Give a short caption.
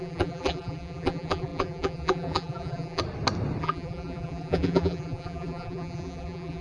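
Hammer tapping on metal inside a Bock FK40 bus air-conditioning compressor's crankcase while a piston is worked into place.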